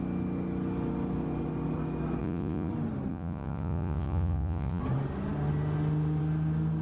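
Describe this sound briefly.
Detroit Diesel 6V92TA two-stroke V6 diesel of a 1990 Orion I bus, heard from inside the cabin, pulling under load.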